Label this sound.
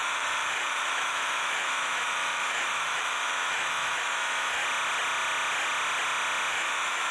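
hiss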